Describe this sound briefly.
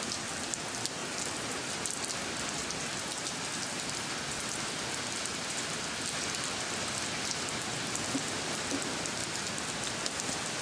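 Steady rain falling on a wet, puddled driveway: an even hiss with fine ticks of individual drops.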